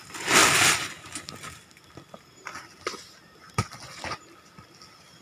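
Harvested salak fruit poured from a woven basket into a woven plastic sack: a short rushing tumble of fruit about half a second in, then a few faint knocks.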